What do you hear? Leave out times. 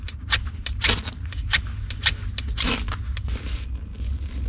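A ferrocerium rod struck repeatedly into a curl of wood shavings to light them.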